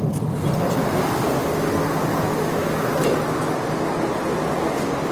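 Steady drone of a NefAZ-5299 city bus's engine and running gear, heard from its doorway and passenger cabin, with one short knock about three seconds in.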